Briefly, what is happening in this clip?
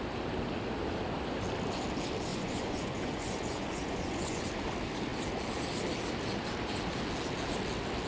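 Shallow river running fast over stones: a steady rush of water, heavy in the low end, likely with some wind on the microphone. A few faint high ticks show through it.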